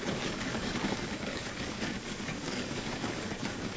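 Dog sled runners scraping and rumbling steadily over a hard, crusty snow trail on a downhill run.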